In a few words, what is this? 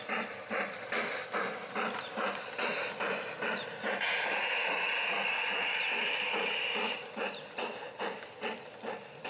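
model locomotive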